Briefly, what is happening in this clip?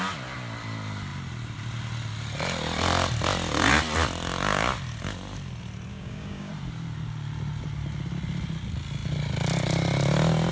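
Dirt bike engines running and revving, the pitch rising and falling with repeated throttle blips.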